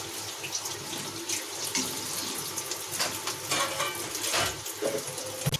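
Kebabs deep-frying in hot oil in a kadhai: a steady sizzling hiss, with a few clinks of a wire skimmer against the pan, the loudest about four and a half seconds in.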